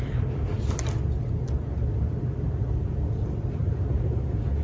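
Steady low background rumble, with a few faint clicks about a second in.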